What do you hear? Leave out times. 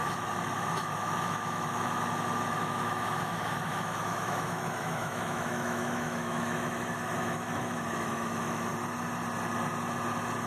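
John Deere 700H LGP crawler dozer's diesel engine running.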